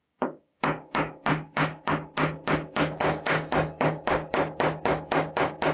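Hammer striking metal in a quick, even series of about eighteen blows, roughly three a second, each leaving a short ringing tone at the same pitch; the blows begin about half a second in and stop abruptly.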